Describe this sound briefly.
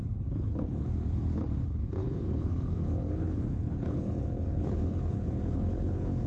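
Several motocross dirt bike engines revving on the starting gate.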